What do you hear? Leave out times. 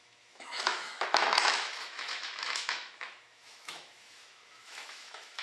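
Hands handling small bolts and tools on a workbench: scattered clicks and clatter.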